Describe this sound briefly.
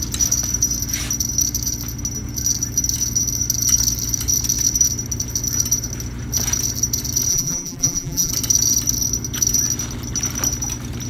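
Steady low hum under a steady high-pitched buzz, with scattered light clicks and knocks from fishing rods and tackle being handled on the raft.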